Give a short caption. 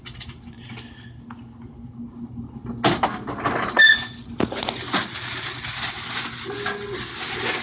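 A phone microphone being handled and moved: a few sharp clicks and knocks.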